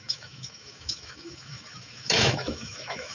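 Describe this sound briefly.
Curry masala sizzling steadily in a metal kadhai.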